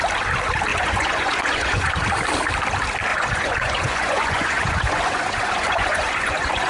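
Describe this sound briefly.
Shallow creek water babbling steadily over rocks in a riffle, a continuous rushing with fine splashing detail.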